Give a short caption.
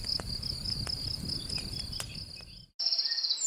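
A steady, fast-pulsing high insect trill, like a cricket, over a low rumble and scattered sharp crackles of a campfire.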